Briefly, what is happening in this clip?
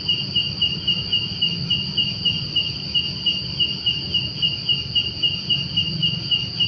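An insect chirping steadily in a fast, even pulse of high chirps, cricket-like.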